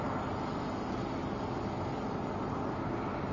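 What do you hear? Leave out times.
John Deere S680i combine harvester running while cutting barley.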